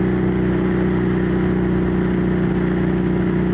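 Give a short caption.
Motorcycle engine and exhaust running steadily at cruising speed, with wind rushing past.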